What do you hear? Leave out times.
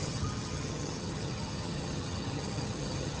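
Caterpillar 568 tracked forest machine running steadily as it crawls and works its boom and grapple: diesel engine and hydraulics under load.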